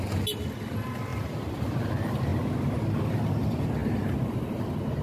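Steady rumble of city street traffic, with a short sharp click about half a second in.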